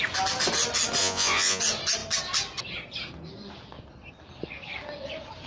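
Rustling and crackling of a cloth cover and plastic sheeting pulled off a wire chick cage, busiest over the first two or three seconds. After that, faint chirps and clucks of chickens feeding.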